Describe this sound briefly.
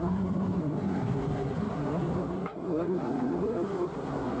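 Airbus A320-216's CFM56 jet engines running at taxi power.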